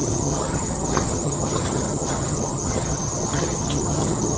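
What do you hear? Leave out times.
A steady high-pitched whine over low background noise, with a few faint scattered clicks.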